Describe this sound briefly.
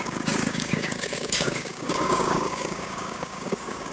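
Dry leaf litter crackling a few times, sharply, as macaques move over it.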